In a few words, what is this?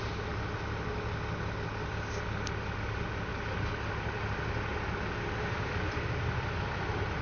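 bus engine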